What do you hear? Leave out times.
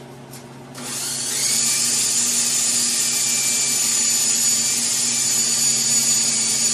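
Electric drill running steadily with the Delta 62-110 motor's armature chucked in it and spinning, so it can be cleaned.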